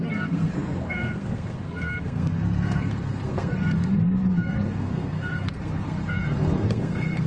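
Exhaust of a lowered Toyota Mark X's V6 rumbling low as the car creeps slowly over a curb, its note rising and falling a little with light throttle. A short beep repeats about every three-quarters of a second alongside.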